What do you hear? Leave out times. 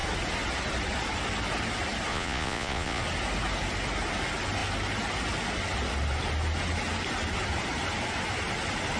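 Rocky stream rushing over small cascades: a steady, even rush of water.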